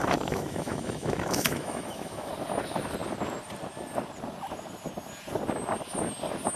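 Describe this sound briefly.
Wind buffeting and rustling on the onboard camera's microphone as it lies in the grass, a steady crackle with many small clicks and no motor running.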